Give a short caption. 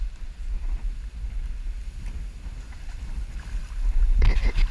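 Wind buffeting the microphone as a steady deep rumble.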